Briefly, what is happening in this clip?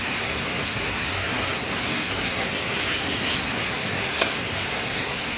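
Steady rushing noise.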